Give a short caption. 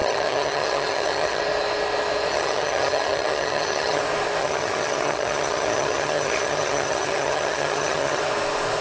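Coconut milk with pandan leaves heating to a boil in a wok on a cooktop: a steady rushing noise with a faint hum.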